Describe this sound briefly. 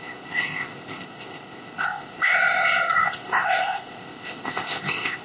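Young kittens mewing.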